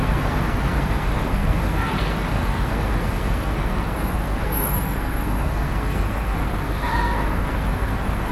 Unit 1410/149 Cope St, Waterloo NSW, Australia - Reggae
Recorded with Zoom pro mic, residents walking alone Cope St